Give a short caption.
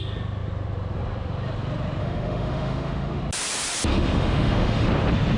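Motorcycle engine running steadily under the rider with road and wind noise, heard from a helmet camera.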